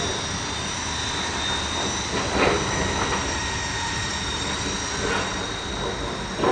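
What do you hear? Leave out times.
E-Sky Lama V4 coaxial RC helicopter flying, its electric motors and rotors giving a steady high whine over a whirring hiss.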